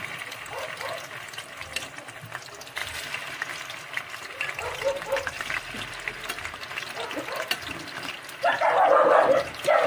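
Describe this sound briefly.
Blocks of firm tofu frying in hot oil in a pan.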